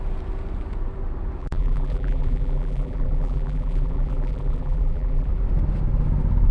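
Low engine and road rumble heard from inside a car, steady and loud. It drops out for an instant about one and a half seconds in and comes back louder, and near the end a low hum rises in pitch as the car picks up speed.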